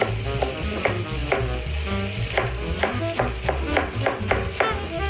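Kitchen knife chopping a red hot chili pepper on a cutting board: a run of sharp taps, sparse at first, then quickening to about four a second from the middle on. Under it is the low sizzle of onions frying in a pan.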